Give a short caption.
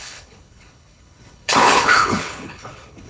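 Weight plates and barbell clanking during incline bench press reps.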